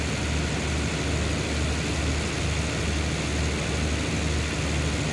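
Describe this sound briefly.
Diesel engine of a standing express train idling, a steady low throb with an even, fast pulse.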